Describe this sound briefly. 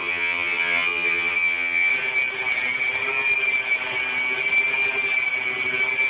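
Handheld electric grinder running continuously with a steady high whine as it grinds paint and rust off a steel oil tank.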